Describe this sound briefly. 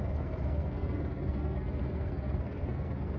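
Boat engine idling steadily, an even low hum with no change in speed.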